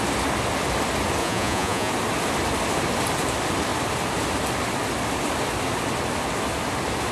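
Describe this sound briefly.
Steady rain, with three runs of hammer blows on a flat cutting blade driven into a burnt three-phase motor's stator winding.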